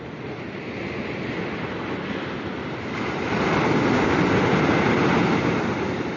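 Ocean surf: a steady wash of waves, with a wave breaking louder about halfway through and then fading.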